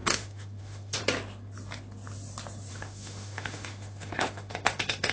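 Paper sachets of powdered whipped-cream mix crinkling and rustling in the hand as the powder is shaken out into a glass bowl. Sharp crackles come in clusters, busiest near the end.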